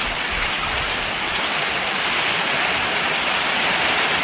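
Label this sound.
rain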